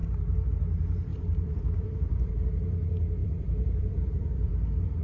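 Can-Am Outlander ATV engines idling steadily, a continuous low rumble with a steady hum.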